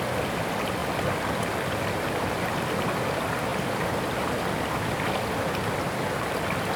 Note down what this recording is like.
streams, brook, Rock sound in the water between regions, Zoom H2n MS+XY